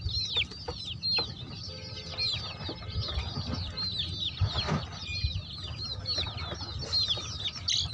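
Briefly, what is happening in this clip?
A flock of young country chicks peeping continuously, many high, downward-slurred peeps overlapping.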